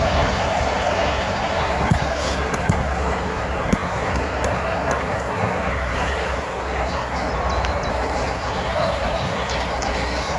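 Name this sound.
ambient noise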